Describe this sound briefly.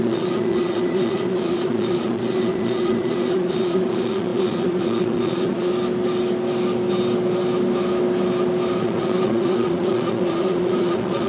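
Laser engraver running as it engraves a wooden drumstick turning on a rotary attachment: a steady hiss and hum.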